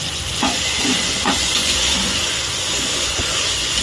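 Peas, soya beans, onion and freshly added chopped tomato sizzling in hot oil in an aluminium pressure cooker while a metal ladle stirs them. There are a few sharp scrapes of the ladle on the pot in the first half.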